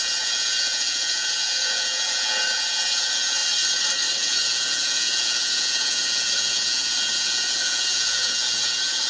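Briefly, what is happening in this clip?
Parkside PKBM 1800 A1 core drill (1800 W) running steadily under load, its core bit grinding dry into a concrete slab: a continuous loud hiss with steady whining tones.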